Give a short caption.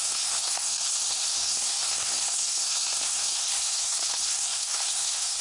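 Chopped red onions frying in hot oil in a pan, just added: a steady high sizzle sprinkled with fine crackles.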